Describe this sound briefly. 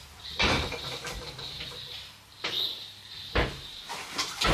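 Kitchen cupboard doors opening and closing and dishes being put away while a dishwasher is unloaded: a series of separate sharp knocks and clatters.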